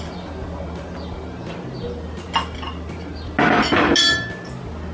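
Glassware and a spoon clinking: a few sharp clinks with brief ringing, about three and a half seconds in, as a glass water jug is set down and a metal spoon picked up beside it.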